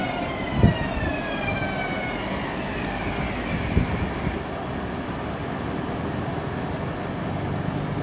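NS VIRM double-deck electric intercity train rolling in and braking, its traction motor whine falling in pitch and fading out about two and a half seconds in, over a steady rolling rumble. Two sharp knocks from the wheels, about half a second in and about three and a half seconds in.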